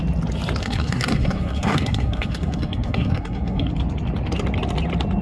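Mute swan and cygnets dabbling for seeds in shallow water, their bills sifting and splashing at the surface with a rapid run of small clicks and one louder click about one and a half seconds in.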